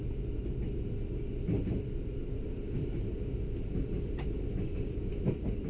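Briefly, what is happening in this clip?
Alstom Coradia LINT 41 diesel railcar running, heard from the driver's cab.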